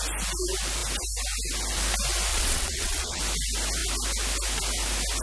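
Steady static hiss with a low hum underneath, broken by brief patchy dropouts.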